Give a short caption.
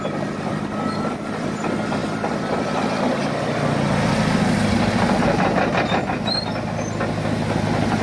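Caterpillar D9N bulldozer's 3408 V8 diesel engine idling steadily, with a faint whine above the low engine hum.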